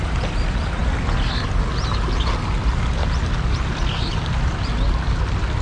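Outdoor ambience: a steady low rumble with short, high bird chirps scattered through it.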